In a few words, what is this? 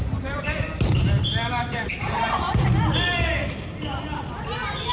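dodgeball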